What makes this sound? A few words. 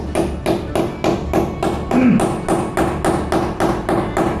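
hammer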